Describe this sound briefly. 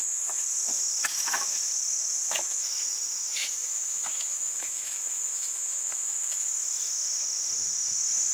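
Steady, high-pitched shrilling chorus of insects, with a few short knocks scattered through it.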